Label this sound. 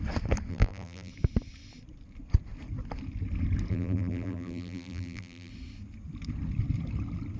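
scuba regulator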